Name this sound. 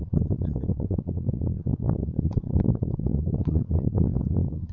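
tennis match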